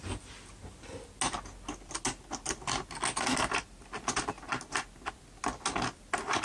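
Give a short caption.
Small irregular metal clicks and rattles as a 21700 series bus bar is fitted over the battery modules' terminal bolts and its nut is run down with a small hand nut driver, with several quick flurries of clicks.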